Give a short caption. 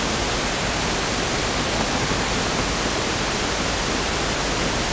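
Steady, even hiss with no distinct events: the background noise of a camera recording in a quiet dark room.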